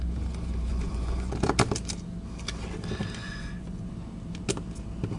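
Small clicks and taps of a precision screwdriver and hands working on the screws inside an open laptop: a quick cluster of sharp clicks about one and a half seconds in and a single click near the end, with faint scratching between.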